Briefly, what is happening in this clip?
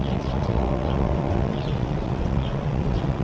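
Steady hum of a hotel ventilation system with distant road traffic beneath, and small birds giving short high chirps several times.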